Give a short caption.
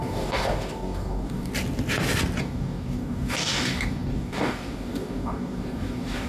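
Kitchen knife cutting a peeled kabocha squash on a wooden cutting board, with the chunks set into a bowl.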